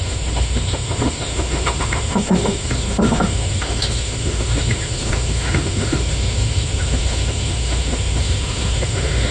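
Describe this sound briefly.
Chicks peeping in quick, high, falling cheeps, with a hen clucking among them.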